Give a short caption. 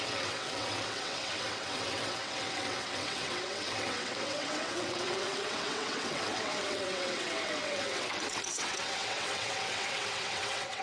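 LG F1222TD direct-drive washing machine during its rinse cycle.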